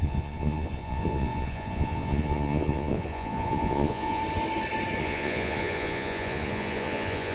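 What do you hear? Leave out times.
Koleje Wielkopolskie 48WE electric multiple unit pulling out of the station.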